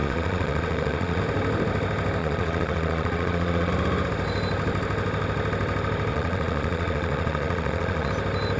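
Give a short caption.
KTM motorcycle engine running at low speed as the bike rolls slowly over a gravel track, with a steady low engine note.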